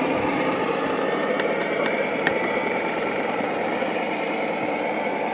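Steady running noise of radio-controlled model trucks, with a faint whine and a few light clicks about one and a half seconds in.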